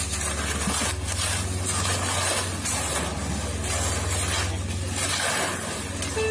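A small engine running steadily with an even low pulse, under the rough scraping of many shovels working wet concrete mix on the ground.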